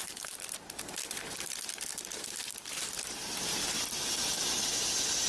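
Clear cellophane sticker bag crinkling and crackling as it is handled and opened, for about three and a half seconds. Then a steady hiss comes in and slowly grows louder.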